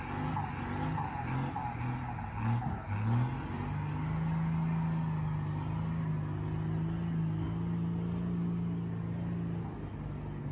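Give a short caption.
Heavy six-wheel truck's diesel engine revving hard under load as it struggles through deep mud, its rear wheels spinning for grip.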